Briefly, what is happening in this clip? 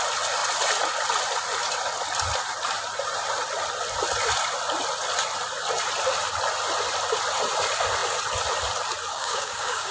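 Shallow stream running steadily over rocks.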